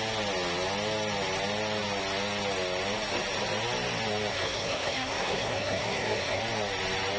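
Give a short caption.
Sawmill running while sawing a large red meranti log into boards.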